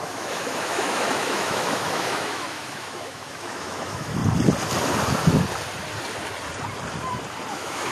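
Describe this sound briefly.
Small sea waves breaking and washing up a sandy beach.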